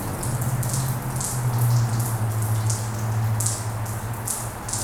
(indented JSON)
{
  "title": "Park Road - Under the Bridge",
  "date": "2022-01-23 13:00:00",
  "description": "Recorded with a zoom h4n",
  "latitude": "41.67",
  "longitude": "-91.53",
  "altitude": "195",
  "timezone": "America/Chicago"
}